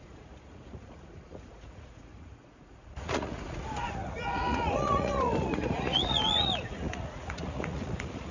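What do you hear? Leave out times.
Wind buffeting the microphone over open water.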